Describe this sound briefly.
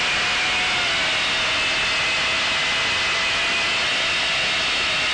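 Onboard sound of a radio-controlled model airplane in flight: the motor and propeller drone steadily under rushing wind noise.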